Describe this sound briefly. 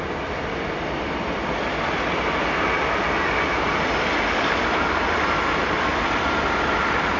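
Class 67 diesel-electric locomotive, with its two-stroke V12 engine running, hauling passenger coaches slowly toward the listener.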